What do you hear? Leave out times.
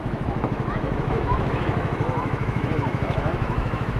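A motor vehicle's engine running at low speed close by, a steady low pulsing, with people talking around it.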